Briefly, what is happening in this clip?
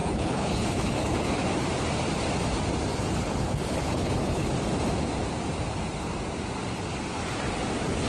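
Sea waves breaking on the beach and washing up the shore.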